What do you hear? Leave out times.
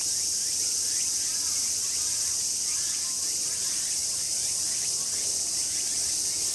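A dense chorus of cicadas in the trees: a steady, loud, high-pitched drone. Short bird chirps come over it now and then.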